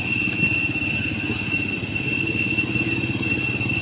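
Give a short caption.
Steady, high-pitched drone of insects, held unbroken on one pitch, over a continuous low rumble.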